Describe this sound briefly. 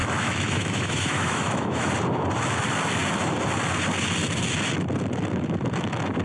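Strong storm wind buffeting the microphone: a loud, continuous rumble.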